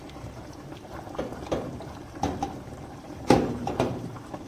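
Silicone spatula stirring a bubbling béchamel sauce in a stainless steel pot: irregular soft scrapes and taps against the pot over the sauce's bubbling, the loudest stroke about three and a half seconds in.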